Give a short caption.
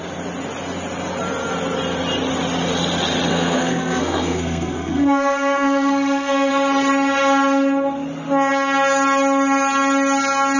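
Narrow-gauge diesel locomotive of the Darjeeling toy train approaching, its engine running with a low hum that grows louder.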